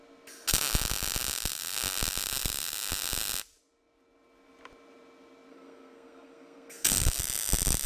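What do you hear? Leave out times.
MIG welder arc crackling and hissing as tack and short stitch welds are laid on a steel jig, in four bursts.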